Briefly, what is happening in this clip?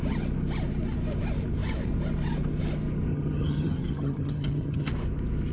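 A boat engine hums steadily under the clicking and scraping of a spinning reel being cranked as a small fish is reeled up to the boat.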